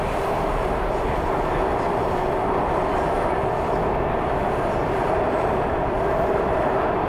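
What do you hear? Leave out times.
Steady running noise inside a moving Washington Metro railcar: wheels on the rails and the car's motors making an even, unbroken rumble.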